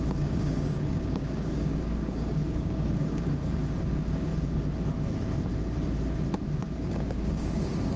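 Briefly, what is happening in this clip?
Cabin noise of a Boeing 777-200ER taxiing after landing: a steady, loud rumble with a thin steady whine through it and occasional clicks.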